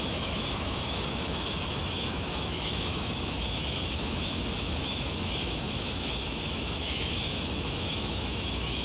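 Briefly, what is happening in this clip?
Summer insect chorus: a steady, high-pitched shrilling at several pitches at once, unbroken throughout, over a low steady rumble.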